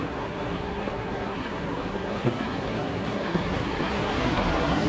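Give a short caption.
Ocean surf breaking on a rocky shore: a continuous wash of waves that swells and eases as the breakers come in.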